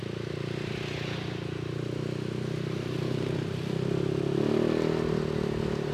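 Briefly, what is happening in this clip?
Yamaha NMAX 155 scooter's engine running while riding in traffic.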